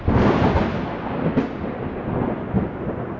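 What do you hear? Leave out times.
Thunder.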